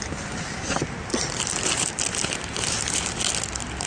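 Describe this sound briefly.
Plastic zip-top bag crinkling as skirted fishing jigs are handled and pulled out of it.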